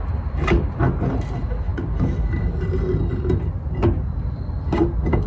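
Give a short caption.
Steel ATV rear axle shaft being slid by hand through its housing's new bearings and seals: scraping with scattered metal knocks and clinks.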